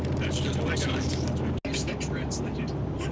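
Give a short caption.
Talking over the steady low drone of a vehicle on the road.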